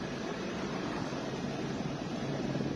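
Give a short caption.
Loud, steady rushing roar of a C-17 transport's jet engines heard close up under the wing, mixed with wind buffeting the microphone.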